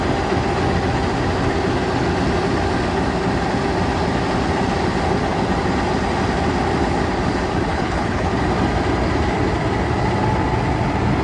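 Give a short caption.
Passenger coaches rolling past.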